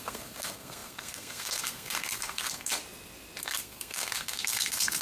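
Plastic packaging crinkling in the hands in short, irregular bursts, with a brief lull about three seconds in, as a Beyblade Burst booster's parts bag is handled and opened.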